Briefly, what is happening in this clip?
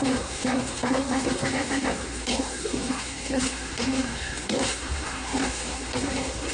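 Wooden spatula scraping and knocking against a large aluminium wok in irregular strokes, stirring meat as it sautés with a faint sizzle underneath.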